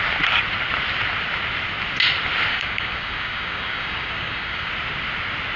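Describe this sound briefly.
Steady hiss of fine drizzle.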